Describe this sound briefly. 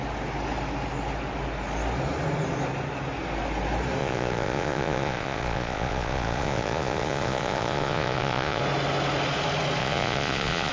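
Classic muscle cars and a hot rod driving slowly past one after another, their engines running at low speed.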